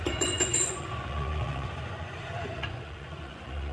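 A quick cluster of sharp metallic clinks with a brief ring, less than a second in, then a single softer click near three seconds: a metal key and the blade assembly of a mixer-grinder jar knocking together as the broken blade is worked loose and taken off.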